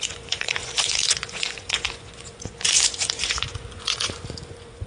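Foil-lined snack wrapper crinkling and crackling as food is bitten and eaten from it, in short bursts, the loudest about a second in and again around two and a half seconds in.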